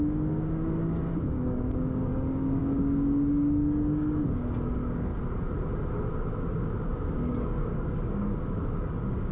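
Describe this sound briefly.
BMW Z4's 3.0-litre six-cylinder engine heard from inside the cabin, revving hard as the car accelerates.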